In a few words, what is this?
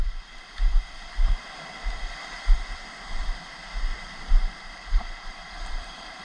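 footsteps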